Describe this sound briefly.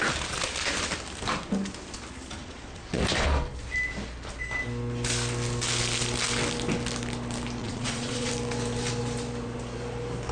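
Kitchen handling noises of knocks, clicks and crinkling as microwave popcorn is got ready.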